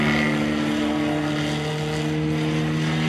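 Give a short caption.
Valach VM120B2 engine of a 40% scale radio-controlled Fokker Eindecker, turning a 30x12 propeller and running steadily in flight.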